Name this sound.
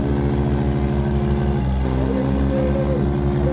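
tractor engine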